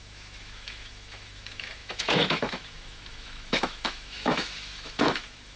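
A door being handled: a sharp clack about two seconds in, then several lighter knocks and clicks, over a low steady room hum.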